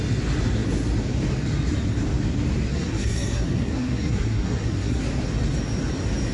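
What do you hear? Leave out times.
Double-stack intermodal container train rolling past on well cars: a steady rumble of steel wheels on the rails, with a few brief high-pitched wheel squeals.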